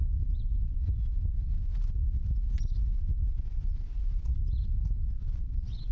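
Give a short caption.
Wind buffeting a camera microphone: a loud, low, unsteady rumble with no engine note.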